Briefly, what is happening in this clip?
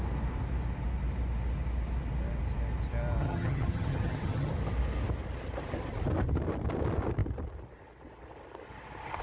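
Steady low road and engine rumble inside the cabin of a Toyota Innova cruising on a highway.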